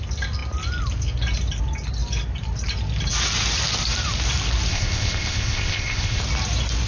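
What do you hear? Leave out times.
Mustard oil frying in an iron kadai.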